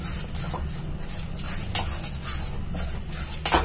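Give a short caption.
A steel spoon stirs thick, reduced milk in a stainless steel pan, scraping along the metal with irregular sharp clinks of spoon on pan. The milk is being kept moving on a low flame so that it does not stick while it thickens into palkova.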